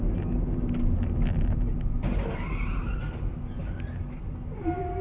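A car's tyres squeal as it skids sideways across the road toward a guardrail, over the steady engine and road noise inside the recording car. Near the end a car horn starts sounding steadily.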